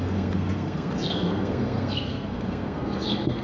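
Steady low hum and hiss inside a parked car's cabin, with a bird outside giving short falling chirps about once a second. Near the end there is one brief short sound.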